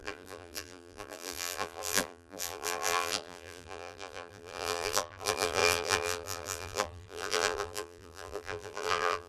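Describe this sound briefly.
Socket ratchet clicking rapidly in repeated bursts as bolts are backed out of a snowblower's engine shroud.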